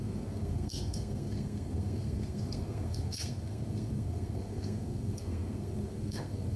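Plastic segments of a snake twist puzzle clicking as they are rotated into new positions: a few sharp, irregular clicks, the loudest about three and a half seconds in.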